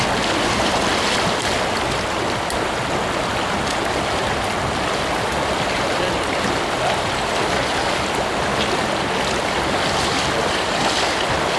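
Shallow river current rushing steadily over a gravel riffle, with splashing from waders moving through the water.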